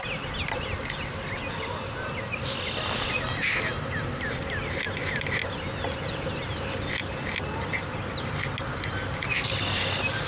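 Many short chirping calls, bird-like, over a steady outdoor hiss, with a few sharp clicks scattered through.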